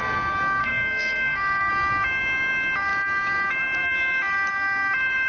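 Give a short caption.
Dutch ambulance two-tone siren sounding continuously as the ambulance approaches and passes close by, its alternating high-low notes steady over a constant high tone.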